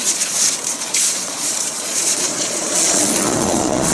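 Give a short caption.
Skis and poles scraping and crunching on snow as a skier slides down a snowy bank.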